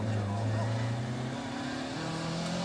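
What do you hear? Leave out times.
Mk2 Ford Escort rally car's engine revving hard through the gears, the pitch climbing and dropping with each change.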